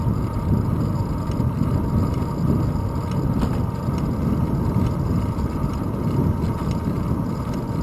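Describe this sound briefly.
Steady low rumble of wind on the microphone and road vibration from a bicycle rolling over asphalt, picked up by a handlebar-mounted GoPro Hero 2.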